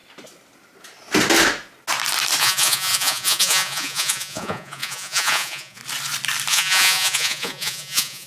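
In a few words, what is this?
paper packaging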